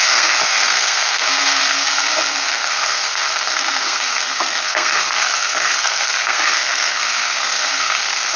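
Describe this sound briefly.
Sliced onions, green chillies and garlic sizzling in hot oil in a clay pot, stirred with a metal ladle that clicks and scrapes against the pot now and then; the onions are being sautéed until soft.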